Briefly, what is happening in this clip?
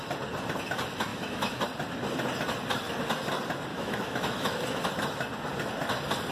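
A freight train of open-top wagons rolling past, a steady rumble of steel wheels on the rails with a clickety-clack over the rail joints.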